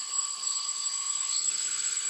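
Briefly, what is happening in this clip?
A quadcopter's brushless outrunner motors starting the moment it is armed and spinning at idle without propellers: a steady, high-pitched electric whine made of several tones.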